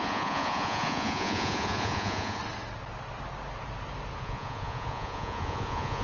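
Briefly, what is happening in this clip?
A long freight train of hopper wagons rolling past close by, its steel wheels running loud and steady on the rails.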